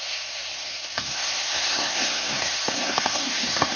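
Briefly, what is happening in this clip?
Hot oil sizzling steadily in a black iron kadai as a metal ladle stirs it, with a few light clinks of the ladle on the pan.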